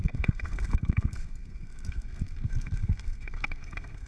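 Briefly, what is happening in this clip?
Mountain bike clattering down a rocky trail: tyres crunching over loose stones and the frame, chain and components rattling with every bump, over a heavy low rumble. It gets louder and rougher over the rougher stretches.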